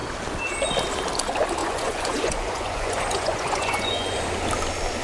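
Shallow creek water running and trickling steadily.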